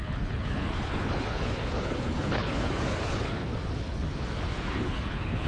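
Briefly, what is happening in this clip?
Wind rushing over the microphone in flight, steady and loud.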